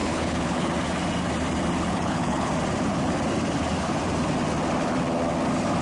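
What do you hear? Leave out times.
Several Navy MH-60 Seahawk helicopters running together, rotors and turbine engines turning steadily as one lifts off into a low hover. A loud, unbroken rotor and engine noise.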